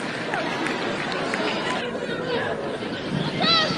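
Football match ambience: a steady haze of crowd and pitch noise with indistinct voices and calls. The background changes about two seconds in, and a few short shouts come near the end.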